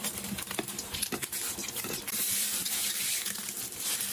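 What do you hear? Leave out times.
An egg frying in hot oil in a wok, sizzling and crackling.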